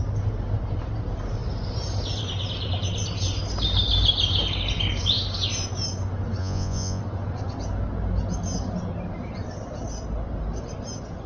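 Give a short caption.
Wild birds calling.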